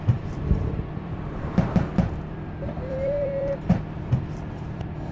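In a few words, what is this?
knocking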